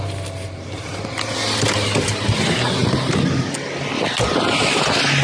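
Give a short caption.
A car engine idling, heard from the cabin.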